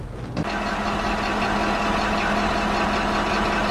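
A motor running steadily with a constant hum, starting abruptly about half a second in.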